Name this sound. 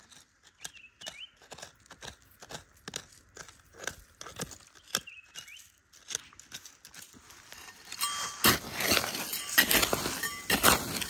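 trowel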